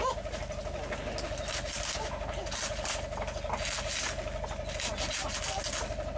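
Fresh leafy greens being sliced with a hand-held sickle-type blade, a run of short, crisp cutting strokes at uneven intervals. A steady faint hum runs underneath.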